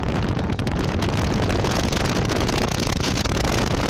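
Loud wind rush and buffeting on the microphone inside a moving car, over the low rumble of the car on the road.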